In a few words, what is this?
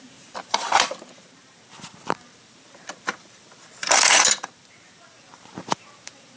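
toy playset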